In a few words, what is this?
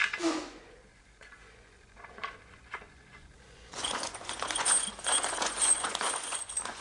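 screws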